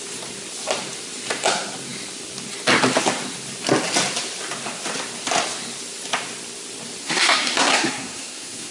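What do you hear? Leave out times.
A Sphynx cat chewing and clawing at the torn edge of an office chair's backrest: irregular crunching and scratching clicks, some single and some in quick clusters.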